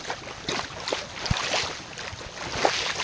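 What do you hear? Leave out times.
Gentle waves lapping at a sandy shoreline, an irregular run of small splashes and washes.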